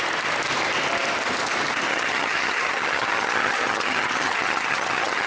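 Audience applauding, a steady run of clapping with no let-up.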